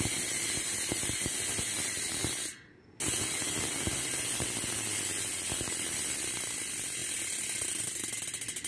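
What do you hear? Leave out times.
Budget bicycle rear hub freewheeling with a loud ratchet buzz as the wheel is spun by hand and coasts. A few short spins come first.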